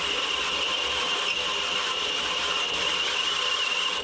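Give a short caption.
Cordless drill boring a hole through a metal base plate, the motor running steadily under load with a high whine.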